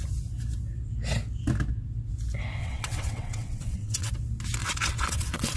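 Paper and clear plastic craft packaging rustling as it is handled and set down on the desk, with scattered light taps.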